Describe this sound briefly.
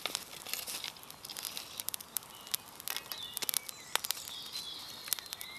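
Campfire crackling, with irregular sharp pops and snaps from the burning wood. Faint bird calls in the background.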